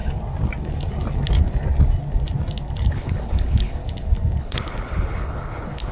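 Wood fire burning in a small steel folding stove, crackling with scattered pops and one sharp click about four and a half seconds in, over a low wind rumble on the microphone.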